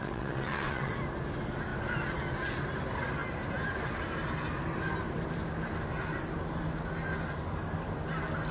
Linum, Fehrbellin, Germany - cranes crossing
cranes (german: Kraniche) on their way to the rest places near the Linum ponds. In the beginning of the recording, a flock of geese is leaving the place first.
(Sony PCM D50, DPA4060)
October 2018